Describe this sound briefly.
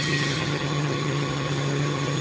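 Puffing snack extruder running.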